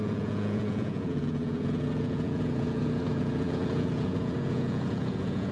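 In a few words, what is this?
snowmobile engine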